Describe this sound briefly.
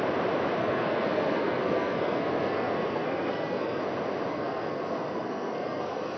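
Air rushing past the Huygens probe during its parachute descent through Titan's atmosphere, picked up by its acoustic sensor.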